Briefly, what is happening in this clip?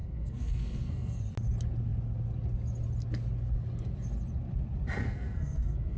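A motor vehicle running with a steady low rumble.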